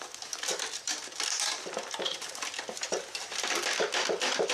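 Wiring-harness wires and plastic and sheet-metal parts of an HP LaserJet Pro 400 color printer being handled and tugged, giving irregular rustling and clicking that is busiest near the end.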